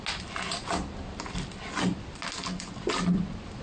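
Fluffy slime with foam balls pressed and kneaded between fingers, giving a series of irregular sharp clicks, about a dozen in a few seconds.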